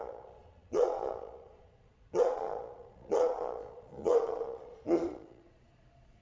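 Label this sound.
dog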